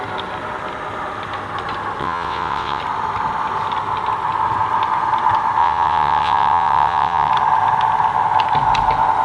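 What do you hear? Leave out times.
OO gauge model train running on the layout: a steady whine that swells as it comes closer, with light ticking of the wheels over the track.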